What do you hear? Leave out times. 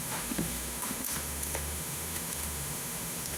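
Scattered light clicks and knocks of band clamp pliers and hands working spring clamps on a rubber intake hose.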